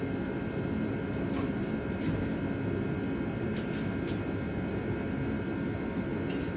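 Steady low rumble of a running machine, with a few faint light clicks around the middle.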